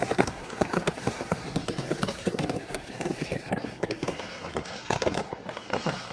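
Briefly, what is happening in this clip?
Fireworks and firecrackers going off continuously: a dense, irregular crackle of many rapid overlapping bangs, with louder single reports from bursting aerial shells.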